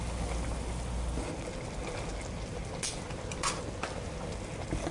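Reduced soy and ginger sauce simmering quietly in a frying pan over lowered heat as chicken thigh pieces cook in it. Two sharp clicks come about three and three and a half seconds in.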